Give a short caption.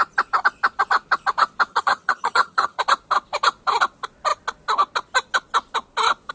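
Caged chukar partridge calling: a few short notes.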